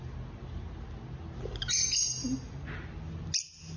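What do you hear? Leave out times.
Rosy-faced lovebird giving short, high-pitched chirps, a few at a time with pauses between, over a low room hum.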